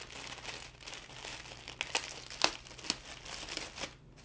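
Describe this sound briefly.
A thin white wrapper crinkling and rustling as it is pulled off a rolled canvas.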